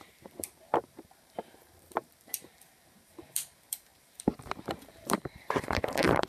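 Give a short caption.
Handling noise as string is tied around a wooden bed post: scattered small clicks and rustles with quiet gaps.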